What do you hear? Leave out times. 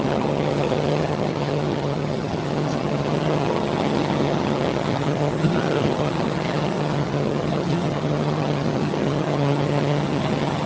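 Surf and wind noise on the microphone, with the steady low drone of a boat's engine running under it.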